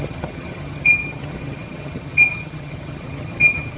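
Fluke 1587 FC insulation multimeter giving three short, high beeps about 1.3 s apart, one for each press of its range button, as the insulation test voltage is stepped up towards 1000 V.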